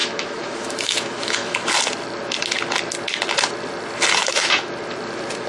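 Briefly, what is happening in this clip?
Hands working a macramê bracelet close to the microphone.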